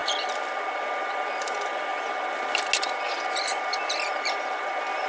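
Small clicks and taps of tools and brake parts being handled, with one sharp click about two and a half seconds in, over a steady faint hum.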